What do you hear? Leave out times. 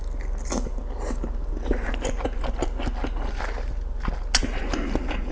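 Close-up mouth sounds of a person biting into and chewing soft Korean fish cake (eomuk), picked up by a clip-on microphone. It is a steady run of short, close, sticky clicks and chews.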